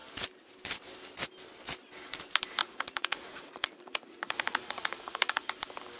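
Wooden stick tamping dry, gritty cement mix into a wooden block mould. A few knocks come about every half second at first, then a quick run of sharp gritty clicks and scrapes.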